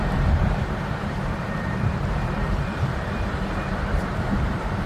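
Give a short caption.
A heavy crane's engine running steadily with a low rumble under load. A warning beeper sounds in runs of short, evenly spaced beeps that come and go.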